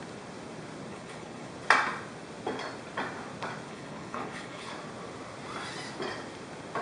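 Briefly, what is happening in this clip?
Intermittent sharp knocks and clinks of wooden dowel rods and quarter-round strips being handled against the aluminium extrusion of a homemade mesh-stretching frame, about eight in all.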